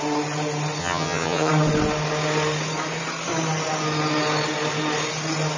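Electric random orbital sander running steadily as it is moved across wooden boards, a constant motor hum with the pad scrubbing the wood.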